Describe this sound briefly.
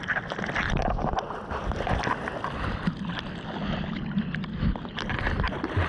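Seawater splashing and lapping against a surfboard-mounted camera as the surfer paddles, with many small splashes and drips.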